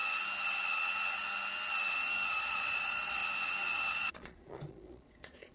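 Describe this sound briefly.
Battery-powered Originique electric spice grinder with ceramic burrs grinding a dried herb.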